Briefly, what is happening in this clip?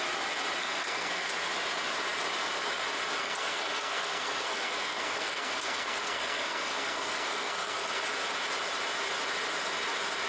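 Yarn winding and transfer machine running, its heads spinning yarn packages: a steady whirring hiss with faint sharp ticks at irregular moments.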